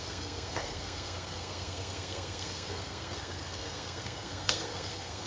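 Chicken pieces in thick masala sizzling in a nonstick pan while a steel ladle stirs them, with a few sharp clicks of the ladle against the pan, the loudest about four and a half seconds in. A low thump comes near the end.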